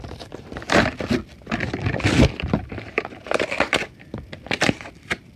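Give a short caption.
Hot Wheels blister-card package being torn open by hand.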